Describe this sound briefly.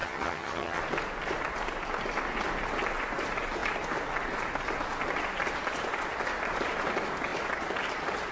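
Audience applause, steady and dense clapping.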